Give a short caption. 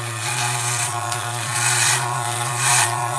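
Wahl electric hair clippers running with a steady low buzz as they are worked up around the ear. There are a few brief rasping bursts as the blade bites into the hair.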